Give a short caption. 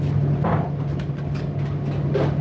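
Indesit IDC8T3 condenser tumble dryer running.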